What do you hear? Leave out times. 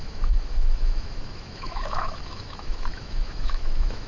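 Night insects chirping in a steady high-pitched chorus.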